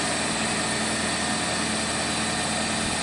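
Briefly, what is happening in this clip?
Altec bucket truck running with its boom hydraulics working: a steady engine drone overlaid with steady whining tones from the hydraulic pump as the aerial boom is lowered and swung.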